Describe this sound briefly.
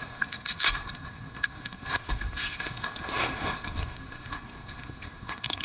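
Split firewood being loaded into a small metal wood stove: irregular wooden knocks and scrapes against the firebox.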